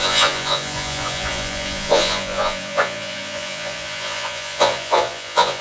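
Blue crabs sizzling in a steel wok while a metal spatula stirs them, the spatula clanking and scraping against the wok every second or so, several clanks close together near the end.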